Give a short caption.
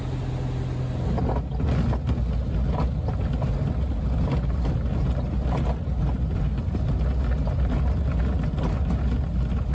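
Jabiru J160 light aircraft's four-cylinder Jabiru 2200 engine running at low power as the plane rolls on the ground, heard from inside the cockpit.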